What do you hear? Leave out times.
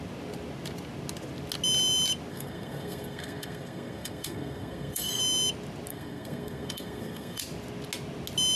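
Synology DS1817 NAS alarm beeping.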